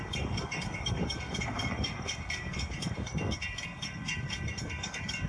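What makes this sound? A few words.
crossing bell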